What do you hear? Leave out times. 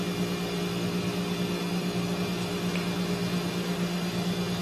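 Steady low electrical hum with faint high whining tones above it, unchanging throughout.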